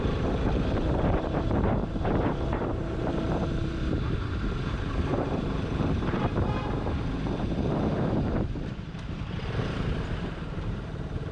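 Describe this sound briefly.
Motorcycle running steadily on the move, with road and wind noise.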